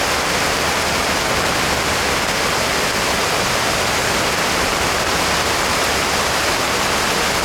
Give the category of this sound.
Soundscapes > Nature